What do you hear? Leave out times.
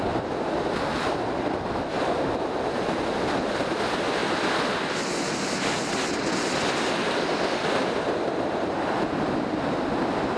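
Wind buffeting an action camera's microphone on a fast e-bike descent.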